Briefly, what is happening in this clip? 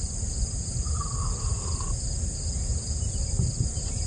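Steady high-pitched drone of a summer insect chorus, over a faint low rumble.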